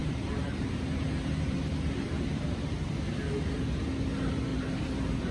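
Steady low hum with a faint constant tone, the room noise of a large hangar-like exhibit hall.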